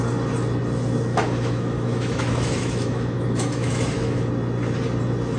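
Steady low background hum with a few faint, isolated light clicks.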